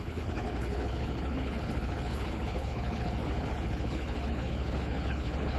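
Small utility vehicle's engine running steadily as it drives, a low, even drone.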